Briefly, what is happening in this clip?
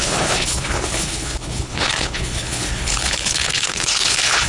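Hands squeezing and crumbling a mound of cornstarch mixed with gym chalk chunks: a continuous, irregular crunching of the packed powder, broken by sharp crackles as the chalk pieces break apart.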